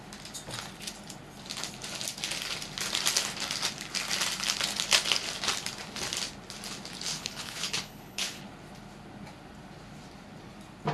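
Jewellery and its packaging being handled: rustling with many small, light clicks, busiest in the middle, then one low thump near the end.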